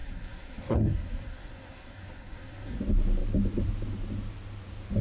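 Low thumps and rumbling handling noise on a kayak as a trotline reel is moved about, with one sharp knock about half a second in.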